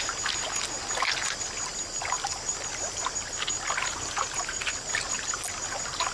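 Small water splashes and drips from a giant otter feeding at the water's surface, with a sharper splash about a second in. A faint steady high-pitched tone runs behind.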